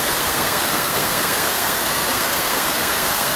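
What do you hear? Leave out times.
Waterfall and the rocky stream at its foot: a steady, unbroken rush of falling and churning water.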